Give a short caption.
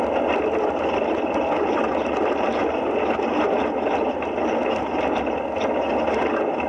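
Side-by-side UTV engine running steadily at low, even speed, heard from inside the open cab as it crawls along a dirt trail, with no revving.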